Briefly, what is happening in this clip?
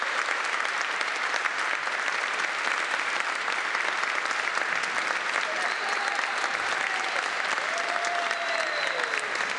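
Audience applauding steadily, with a few cheers rising and falling in pitch over the clapping.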